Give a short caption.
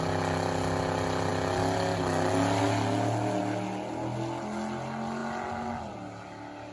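A dragster's engine launches hard from the starting line and pulls away down the strip at full throttle.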